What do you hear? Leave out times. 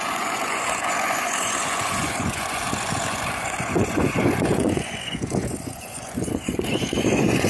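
Small electric remote-control truck running on asphalt, its motor whirring and its tyres hissing.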